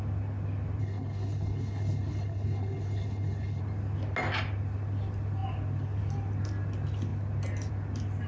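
A metal spoon tapping and clinking against a plastic cup while salt is stirred into water, with one sharp clink about four seconds in and a few faint ticks later. A steady low hum runs underneath.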